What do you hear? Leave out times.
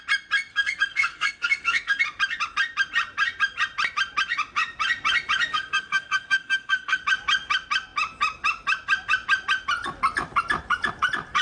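White-tailed eagle (sea eagle) calling.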